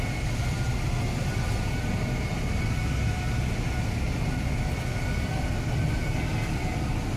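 Diesel engine of an Isuzu garbage compactor truck idling, a steady low rumble, with a short sharp tick near the end.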